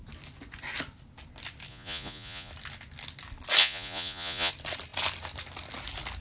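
Clear plastic card sleeve crinkling and rustling as a trading card is slid into it, a run of short scratchy rustles with the loudest about three and a half seconds in.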